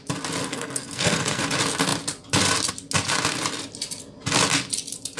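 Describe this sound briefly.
Copper-coloured euro cent coins clinking and scraping in a plastic bowl as hands rummage through the pile and pick coins out, a quick, irregular clatter of small metal clicks.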